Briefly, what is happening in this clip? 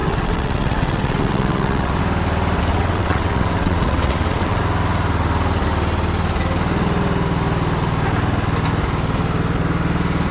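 Troy-Bilt Bronco riding tractor's engine running steadily at an even speed on old gas.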